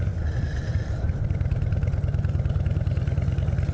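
Harley-Davidson Shovelhead V-twin running steadily under way, its exhaust an even, rapid pulsing.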